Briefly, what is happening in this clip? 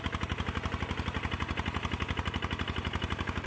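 Kubota RT140 walk-behind tractor's single-cylinder diesel engine running steadily in a rapid, even chug while working a muddy field.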